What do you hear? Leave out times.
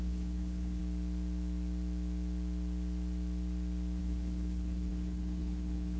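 Steady low electrical hum with several overtones and a faint hiss. It is the soundtrack's noise floor on a silent film, with no sound from the scene itself.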